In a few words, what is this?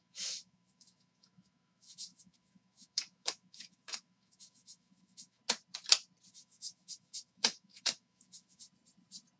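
trading cards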